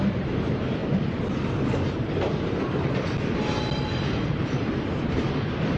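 Double-stack intermodal well cars rolling past at a steady pace, a continuous wheel-on-rail rumble with occasional clacks. A brief faint high-pitched wheel squeal comes about four seconds in.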